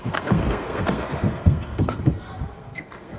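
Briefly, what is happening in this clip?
Badminton rally: sharp racket strikes on the shuttlecock, mixed with players' footsteps thudding on the court.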